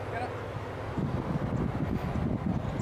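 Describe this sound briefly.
Wind buffeting the camera microphone: an uneven, gusty low rumble throughout, with indistinct voices under it.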